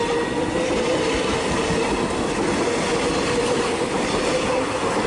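Alstom X'Trapolis electric suburban train running past close by, a steady rumble of wheels on rail with a steady hum running through it.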